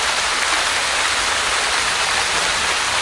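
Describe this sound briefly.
Steady hiss of heavy wet snowfall landing on the road, roofs and trees, sounding like rain.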